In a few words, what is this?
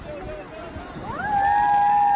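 cheering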